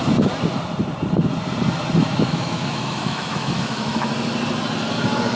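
A car's engine on the highway, growing steadily louder from about three and a half seconds in as it approaches. Before that come a few irregular low thumps.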